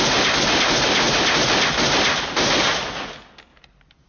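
Pistols fired in a rapid, continuous volley, shot after shot with no pause, stopping about three and a half seconds in.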